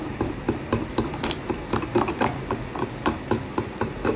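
Wire whisk clicking against a glass bowl as it beats thin pancake batter, a quick regular rhythm of about four strokes a second.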